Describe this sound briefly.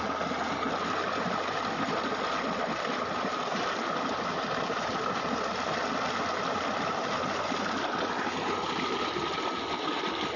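Small waterfall pouring down a rock face into a pool: a steady, loud rush of falling and splashing water.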